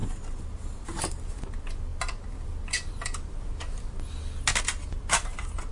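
Screwdriver tip clicking and scraping against the sheet-metal case and plastic tabs of a slim Toyota Crown Comfort car radio as part of the case is pried loose. The sound is a scatter of sharp, irregular metallic clicks with a faint low hum underneath.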